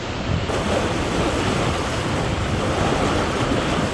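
Steady rushing noise of flowing floodwater, with wind on the microphone. About a second in, the noise turns brighter and a little louder.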